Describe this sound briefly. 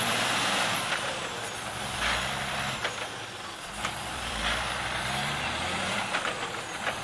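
Diesel engine of a loaded logging truck revving up and falling back over and over as the truck works its drive wheels through deep mud, with occasional knocks.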